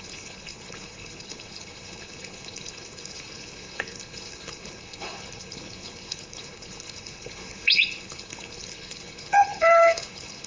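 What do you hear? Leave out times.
Lentil-dumpling curry simmering in a pan over a medium flame.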